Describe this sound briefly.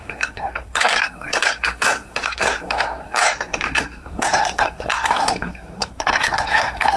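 Hard plastic toy truck being handled.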